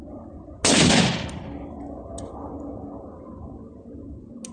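A single rifle shot from an Egyptian Hakim semi-automatic rifle firing 8mm Mauser (7.92x57) steel-case ammunition, about half a second in, with a short echo trailing off over the next second. A few faint clicks follow.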